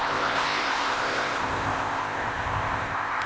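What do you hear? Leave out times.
Night street traffic.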